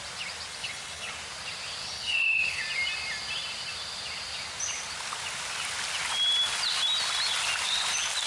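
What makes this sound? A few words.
bird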